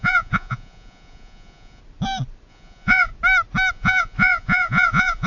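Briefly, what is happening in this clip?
Hand-blown duck call sounding a series of nasal quacks: about six single notes.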